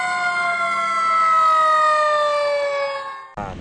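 Fire engine siren wailing, its pitch falling slowly and steadily for about three and a half seconds before cutting off abruptly.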